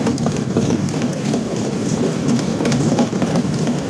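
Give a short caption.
Assembly members applauding: a dense, steady patter of many hands clapping and thumping on wooden desks.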